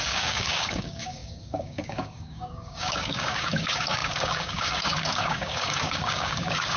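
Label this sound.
water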